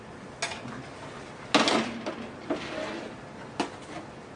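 A metal sheet pan being pulled out of an oven over its wire rack: several metallic knocks and scrapes, the loudest about two seconds in.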